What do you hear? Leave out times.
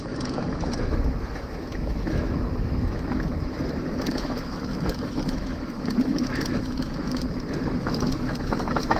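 Mountain bike rolling down a rocky dirt trail: steady tyre crunch on gravel and stones with constant small rattles and ticks from the bike.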